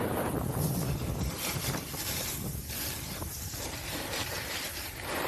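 Wind buffeting the microphone while riding fast down a ski slope, with a steady rushing hiss of snow underneath.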